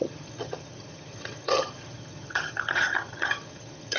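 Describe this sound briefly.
A small hand tool scraping and crumbling pressed eyeshadow out of plastic compacts: irregular bouts of gritty scratching with sharp clicks scattered through, and short pauses in between.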